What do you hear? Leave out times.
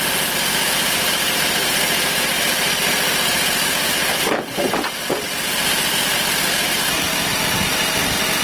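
The homemade bandsaw sawmill's 22-horsepower V-twin engine runs steadily with the blade turning, before the cut begins.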